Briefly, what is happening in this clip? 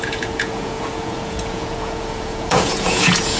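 Broth dripping and splashing off a serving utensil as potatoes are lifted out of a pressure cooker's pot, with faint light clinks.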